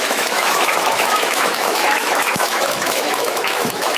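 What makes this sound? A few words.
applause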